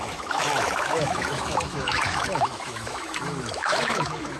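River water splashing and gurgling against a boat in three short bursts, about a second and a half apart.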